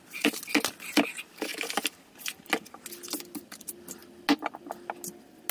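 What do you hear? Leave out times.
Sharp taps and knocks of small objects and a paper journal being set down and handled on a tabletop.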